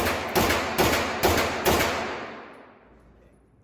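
Grand Power Stribog 9mm carbine with an HB Industries muzzle brake fired rapidly: five shots about half a second apart, each ringing on in the echo of an indoor range. The last shot comes about two seconds in, and its echo dies away about a second later.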